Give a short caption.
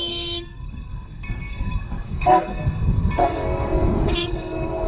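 Strasburg Rail Road No. 90, a 2-10-0 steam locomotive, sounding its steam whistle for a grade crossing.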